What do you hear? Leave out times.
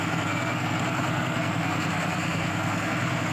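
Small single-cylinder stationary engine running steadily under load, driving a water-well drilling rig through V-belts, with the mechanical clatter of the belts and turning drill.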